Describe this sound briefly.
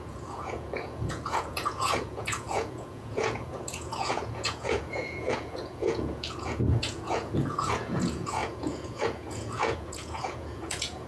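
Crunchy bites into a whole raw apple.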